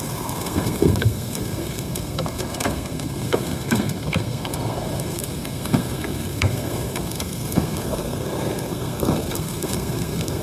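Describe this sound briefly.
Liquid nitrogen boiling off a car's frozen windshield and hood with a faint hiss, broken by scattered sharp crackles and ticks from the freezing glass, seal and paint.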